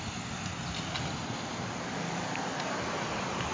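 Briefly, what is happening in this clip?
Cars and a pickup truck driving past on a street.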